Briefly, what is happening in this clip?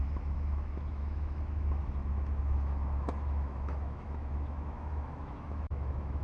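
Steady low traffic rumble with a vehicle engine passing.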